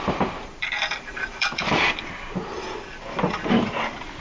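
Handling noise: soft rustling and a few small metallic clicks as a used metal electrical box is turned over in the hands, with one sharper click about one and a half seconds in.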